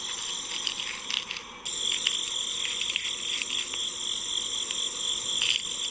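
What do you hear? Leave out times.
A steady high-pitched chirring background.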